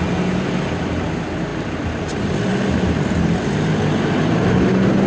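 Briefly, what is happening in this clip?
Road traffic idling at a level crossing with the barriers down.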